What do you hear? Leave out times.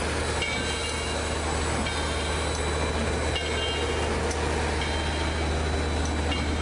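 Steam locomotive #630, a 2-8-0, pulling its train slowly away over a steady low rumble.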